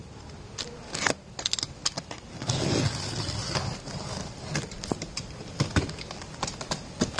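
Utility knife slicing through plastic packing tape on a cardboard box, with scattered clicks and crackles of tape and cardboard and a longer scraping cut about two and a half seconds in.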